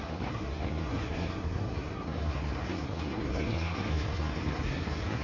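Steady outdoor background noise of a walk along a beach promenade: a low, fluttering rumble of wind on the microphone, with faint voices of passers-by.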